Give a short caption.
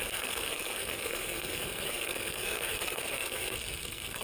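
Steady crunching and crackling of movement over a gravel path.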